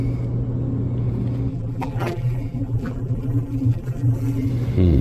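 A steady low hum with a constant pitch fills the room, with two soft clicks about two seconds in.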